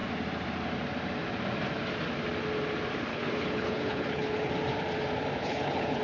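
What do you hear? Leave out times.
Heavy diesel engines of concrete mixer trucks and a concrete boom pump running steadily under load, with a sustained droning tone that gets gradually louder.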